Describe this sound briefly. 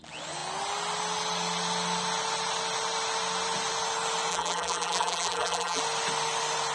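Corded electric hand drill spinning a drill bit in the square hole of a creeper's metal frame tube, taking off metal to open the hole up for a caster stem.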